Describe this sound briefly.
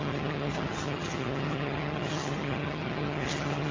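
A few faint light taps and rubs of thin wooden easel pieces being pressed and adjusted by hand on a table, over a steady low hum of room noise.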